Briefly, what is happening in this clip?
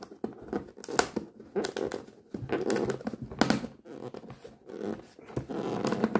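Cardboard toy box being handled and opened by hand: repeated tearing, scraping and rustling of cardboard, with short knocks as the box is turned and set on the table.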